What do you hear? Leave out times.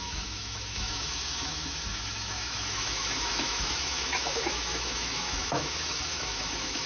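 Chopped onion sizzling in a stainless steel frying pan, stirred with wooden chopsticks that click against the pan now and then.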